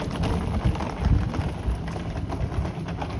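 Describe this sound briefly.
Outdoor street ambience: a steady low rumble with scattered light clicks and taps.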